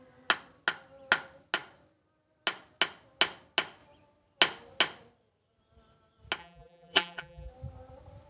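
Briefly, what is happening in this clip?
A hand hammer striking metal on a small anvil.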